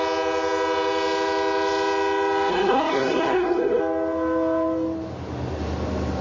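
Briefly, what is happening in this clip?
CP Rail diesel locomotive's multi-note air horn blowing three long blasts.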